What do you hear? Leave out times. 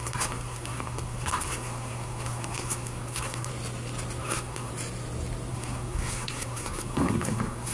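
Origami paper being handled and creased by hand, giving scattered soft crinkles and sharp little clicks over a steady low hum.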